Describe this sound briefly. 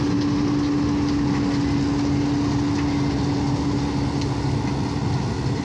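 John Deere W70 combine harvester running as it cuts and threshes rice: a steady engine and machinery drone with some clatter.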